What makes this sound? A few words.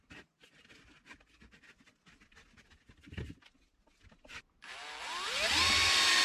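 drill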